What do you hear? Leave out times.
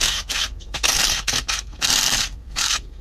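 Cordless drill backing out the oil pan bolts of a Yamaha jet-ski engine.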